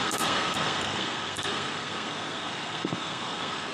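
A few faint computer mouse clicks: a pair about a third of a second in and another at about a second and a half. Under them runs a steady microphone hiss with a faint high hum.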